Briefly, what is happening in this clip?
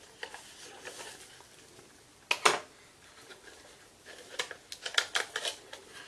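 Handling sounds of a small plastic alarm clock being taken apart with a screwdriver.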